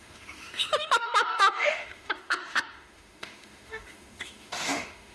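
Non-speech vocal noises while a live hornworm is being chewed: squeals and strained, gag-like sounds. They come in short bursts with a few sharp clicks in between.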